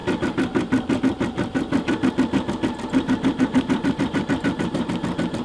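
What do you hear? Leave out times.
Brother SE600 embroidery machine stitching out a design.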